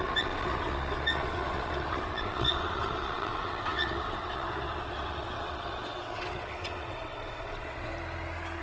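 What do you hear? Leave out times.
An engine running steadily with a low, even hum, its pitch wavering a little.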